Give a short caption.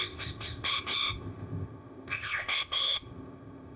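Rose-ringed (Indian ringneck) parakeet calling: a string of short, loud, sharp squawks.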